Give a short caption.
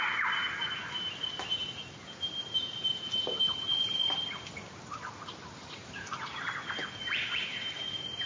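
Wild birds chirping and calling.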